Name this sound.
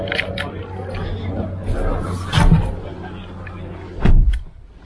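pickup truck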